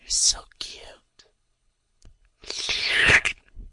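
Close breathy whispering and wet mouth sounds right at one ear of a 3Dio binaural microphone, in two bursts: a shorter one near the start and a louder one past the middle.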